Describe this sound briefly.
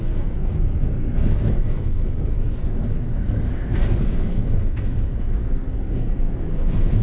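London double-decker bus running, heard from inside the passenger cabin: a steady low rumble with scattered rattles and knocks.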